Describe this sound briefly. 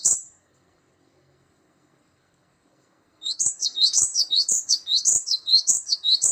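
Caged cinereous tit singing.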